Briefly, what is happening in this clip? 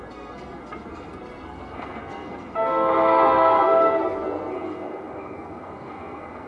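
NJ Transit push-pull commuter train's horn on the leading cab car sounding four blasts, each a chord of several tones, the first two longer and the last two shorter.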